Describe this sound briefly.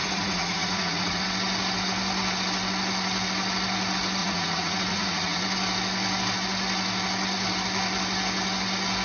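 Countertop jug blender running steadily at full speed, its motor humming over the churn of a thick tomato-and-soaked-bread purée in the glass jar.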